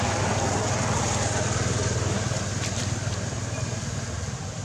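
A motor engine running with a steady low drone and hiss, swelling about half a second in and then slowly fading.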